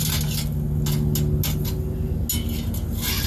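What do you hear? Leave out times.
Thin stainless steel rods clicking and clinking against the perforated stainless steel panels of a folding wood stove as they are slid through the holes, a string of light irregular metallic ticks.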